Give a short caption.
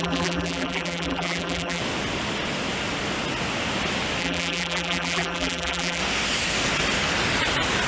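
Rushing floodwater: a loud, steady, even noise of fast-flowing water, stepping up or down in level a few times.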